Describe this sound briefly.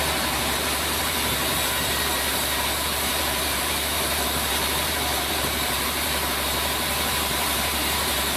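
Band sawmill running steadily, its band blade sawing through a trembesi (rain tree) log over the constant drone of the mill's drive.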